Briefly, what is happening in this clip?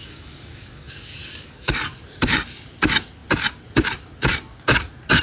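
A metal digging tool striking hard, dry soil.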